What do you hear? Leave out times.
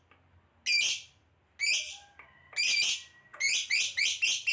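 Lovebird calling.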